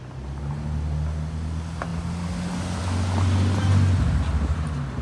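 Bentley Continental GT driving past at low speed, its engine note growing louder as it passes close about three and a half seconds in, then fading as it pulls away.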